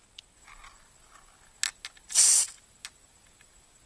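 Aerosol can of silicone spray giving one short hiss, about half a second, onto a rubber airsoft hop-up bucking to lubricate it, about two and a half seconds in. Small clicks and handling taps come before it.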